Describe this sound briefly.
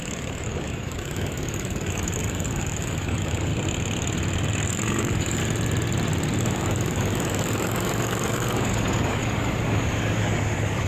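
Honda CB500 parallel-twin motorcycle running steadily at road speed, its engine hum under heavy wind and road rush on the bike-mounted microphone.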